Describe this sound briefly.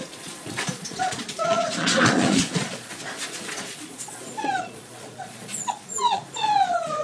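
Six-week-old puppies whimpering and yipping in many short high calls.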